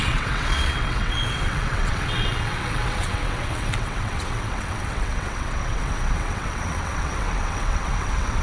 Kongjiang Road, Yangpu District - Walking on the road
Walking on the road, Follow the footsteps, Line through a variety of shops, Traffic Sound, Binaural recording, Zoom H6+ Soundman OKM II